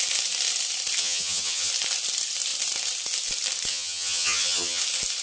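Crushed ginger dropped into hot oil with chopped garlic and cumin in a nonstick kadai: a loud, steady sizzle that starts at once, with a steel spoon stirring and clicking against the pan now and then. The sizzle cuts off suddenly about five seconds in.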